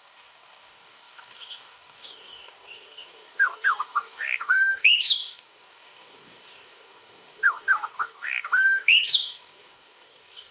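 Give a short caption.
Golden-winged cacique (tecelão) singing.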